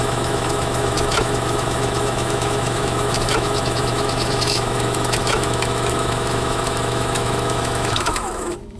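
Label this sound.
motor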